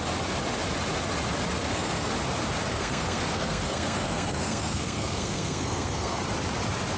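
Artificial waterfall cascading down stepped rock tiers: a steady, close rush of falling water that drops away suddenly near the end.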